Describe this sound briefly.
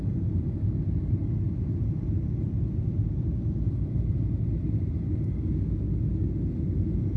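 Steady jet airliner cabin noise heard from a window seat of a Boeing 737 on approach with its flaps extended: a constant low rumble of engines and airflow, with a faint steady whine above it.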